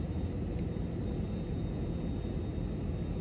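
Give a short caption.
Airbus A320 cabin noise on approach with the landing gear down: a steady low rumble of engines and rushing air, with a steady hum through it.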